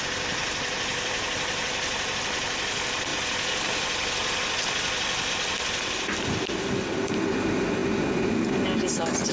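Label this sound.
car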